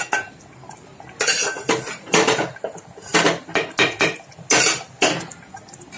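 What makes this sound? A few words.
spoon scraping pan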